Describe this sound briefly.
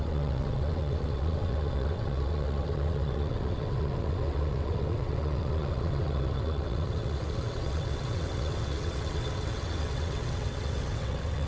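Ford SVT Lightning's supercharged V8 idling steadily with a low, even exhaust note, heard first at the dual exhaust tips.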